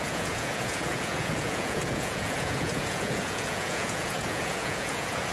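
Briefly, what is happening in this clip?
Heavy rain falling steadily.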